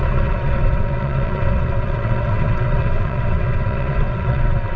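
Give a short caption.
Honda Pioneer 700-4 side-by-side's single-cylinder engine running steadily at cruising speed on a gravel trail.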